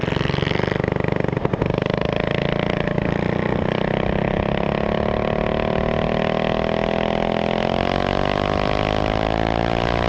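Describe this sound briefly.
Minibike's GX160 single-cylinder four-stroke engine running hard at speed.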